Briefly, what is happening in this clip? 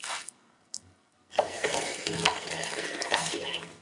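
Manual No. 22 meat mincer being hand-cranked, with wet squelching and crackling as meat is forced through the plate. Its grinding runs for most of the first two-thirds, pauses.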